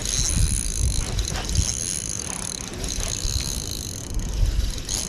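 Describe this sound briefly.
Fishing reel being cranked, a quick clicking whir that comes and goes as line is retrieved, over a low rumbling noise.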